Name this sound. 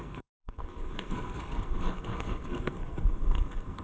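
goat hooves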